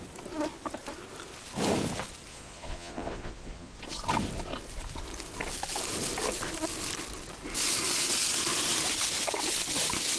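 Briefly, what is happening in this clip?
An animal close by, giving a few short breathy sniffs among scattered small clicks and rustles.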